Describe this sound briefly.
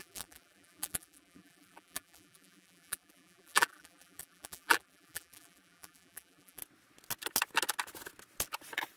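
Small metal parts of a VHS player's tape-deck mechanism clinking and clattering as it is taken apart by hand with a screwdriver.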